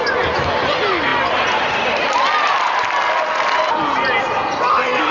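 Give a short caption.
A basketball bounces on a hardwood court during live play, with sneakers squeaking and voices around the arena.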